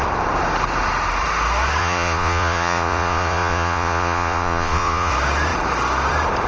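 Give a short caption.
Motorcycle engine running as the bike rides along, with a steady low rumble.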